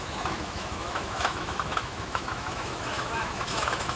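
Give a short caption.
Miniature steam traction engines and a small steam roller running past one after another, their exhaust chuffing and their works clicking in a steady stream, with people talking nearby.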